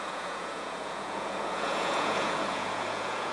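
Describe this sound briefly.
A vehicle passing on the road.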